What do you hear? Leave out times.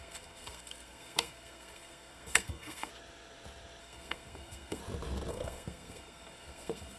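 A sheet of brown paper being folded and creased by hand on a tabletop.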